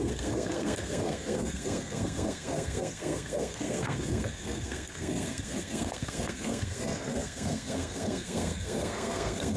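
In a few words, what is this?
whiteboard eraser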